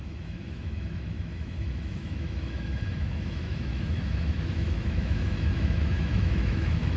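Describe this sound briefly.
Union Pacific freight locomotives passing close by, their air horn sounding long, long, short, long, the grade-crossing signal. Under and after the horn, a continuous low rumble of the diesels and the freight cars rolling past.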